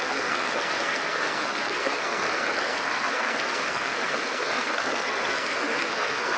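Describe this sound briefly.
Fast mountain river rushing over rocks and rapids in a walled channel: a steady, even rush of water.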